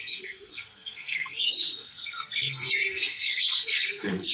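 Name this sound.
birds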